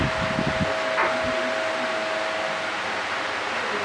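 Steady hiss with a thin, held tone for about the first three seconds.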